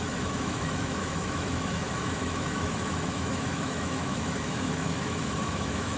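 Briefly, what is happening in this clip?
Steady low mechanical hum of a powered-up Mori Seiki MV-Junior CNC vertical machining center.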